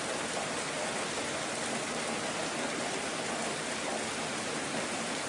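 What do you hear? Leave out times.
Steady rain falling: an even hiss of many drops that holds at the same level without a break.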